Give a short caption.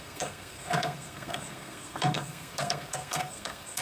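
Irregular small clicks, taps and knocks of hand tools and metal parts being handled while a small portable generator is taken apart, scattered throughout.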